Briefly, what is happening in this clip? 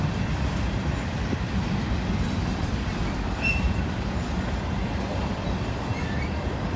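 Freight train cars (covered hoppers and tank cars) rolling past at steady speed: a continuous rumble of steel wheels on the rails, with a few brief faint high squeaks from the wheels.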